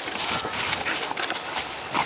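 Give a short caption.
A dog chewing and tugging at a stick on dry leaf litter: a run of sharp cracks and crackles from the wood and leaves, with a few short low grunts from the dog.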